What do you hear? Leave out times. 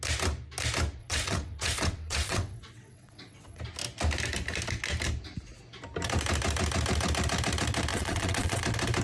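Remington manual typewriter being typed on: bursts of sharp key strikes and typebar clacks.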